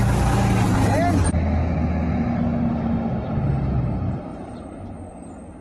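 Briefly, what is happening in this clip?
Heil Rapid Rail side-loading garbage truck's engine revving up close by, rising in pitch.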